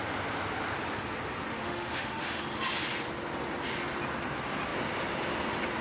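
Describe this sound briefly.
Class 37 diesel-electric locomotive's English Electric V12 engine running loudly as it passes close by, with a few sharp clicks from the wheels on the rails.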